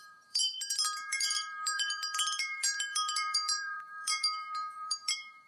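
Wind chimes tinkling: a string of quick metallic strikes, each left ringing, that dies away shortly before the end.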